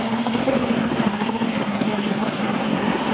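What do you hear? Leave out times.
Two-wheel power tiller's single-cylinder diesel engine running steadily under load while cultivating.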